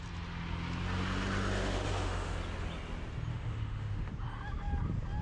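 A motor vehicle passing on the road, its engine and tyre noise swelling to a peak about one and a half seconds in and then fading. Faint bird chirps near the end.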